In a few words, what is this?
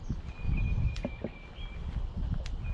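electric fence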